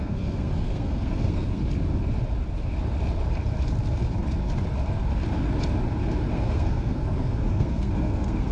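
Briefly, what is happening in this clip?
Wind buffeting the microphone.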